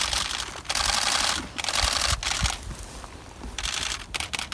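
Camera shutters firing in rapid continuous bursts, about five bursts of up to a second each, the last few shorter and choppier.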